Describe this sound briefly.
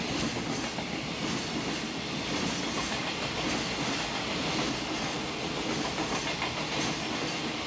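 JR Freight EF66 electric locomotive and its long string of container wagons passing at speed.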